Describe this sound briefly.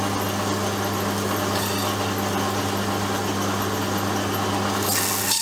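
Electric motor spinning a steel drill part while abrasive is rubbed against it.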